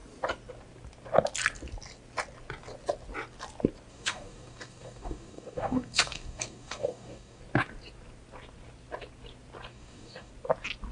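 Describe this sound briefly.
Close-miked chewing of pork belly adobo and rice, with a steady run of irregular sharp wet mouth clicks and smacks.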